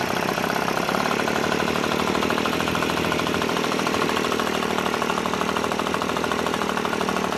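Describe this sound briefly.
Echo PB-265LN leaf blower's small two-stroke engine running, which the owner feels is lacking power.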